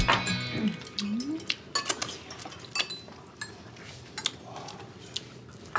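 Chopsticks and spoons clinking against ceramic bowls and plates during a meal: a steady scatter of light, irregular taps.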